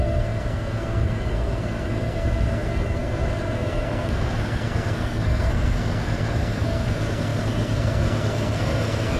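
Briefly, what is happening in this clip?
A long convoy of farm tractors passing close by, their diesel engines running steadily, with horns honking.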